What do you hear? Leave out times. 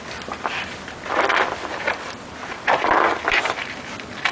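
Šarplaninac puppies eating from a shallow dish: irregular short eating and lapping noises.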